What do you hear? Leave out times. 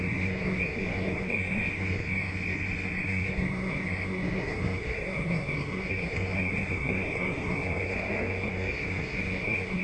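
Night insects, crickets, trilling steadily in one continuous high drone, with a higher, rapidly pulsing chirp over it and a faint low steady hum underneath.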